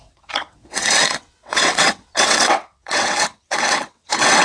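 Repeated slurping through a straw from a nearly empty Yoo-hoo drink box, about six hissing slurps in a row, each roughly half a second long, as the last drops are sucked up with air.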